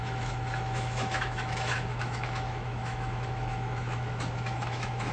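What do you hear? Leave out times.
A raccoon nosing and pawing at a cardboard French-fry carton, making soft, irregular crinkles and light clicks, over a steady low hum.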